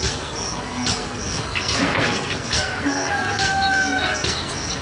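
A bird repeating a short high chirp about twice a second. A few sharp knocks and a longer steady whistle-like tone come a little past the middle.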